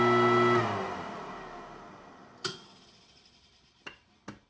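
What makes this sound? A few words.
electric motor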